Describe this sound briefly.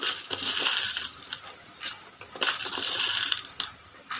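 Coriander seeds, cumin and black peppercorns roasting in a little coconut oil in a metal kadai, being moved about the pan.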